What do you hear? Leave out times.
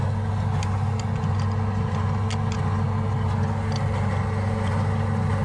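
Tractor engine idling steadily throughout.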